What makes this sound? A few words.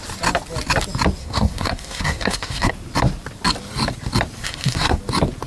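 knife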